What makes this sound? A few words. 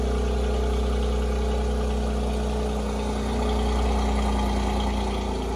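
car engine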